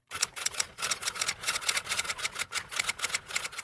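A rapid, even run of sharp clicks, about seven a second, that stops suddenly near the end.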